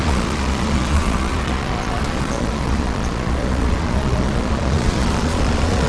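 Steady city street traffic noise: a low rumble of passing vehicles over a constant hiss.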